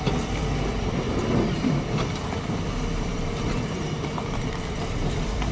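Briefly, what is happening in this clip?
Diesel engines of a tipper truck and a JCB 3DX backhoe loader running steadily while soil and rocks slide out of the raised dump body, with a few knocks from falling stones.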